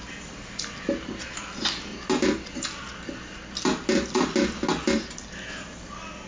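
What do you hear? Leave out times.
Close-up mouth sounds of a man eating gelatinous cow's foot (mocotó) by hand.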